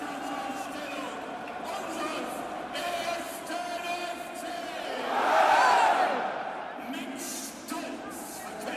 Football match of FC Köln vs. FC Kaiserslautern in the Rhein-Energie-Stadium, shortly before the start. After the team line up by the stadium speaker the fans (ca. 45.000 people) sang out the hymn of the footballclub of Cologne